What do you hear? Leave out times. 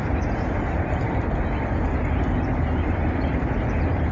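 Steady low rumble of distant road traffic.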